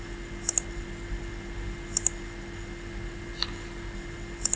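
Computer mouse button clicking: three quick press-and-release double clicks about a second and a half apart, with one single click between the second and third.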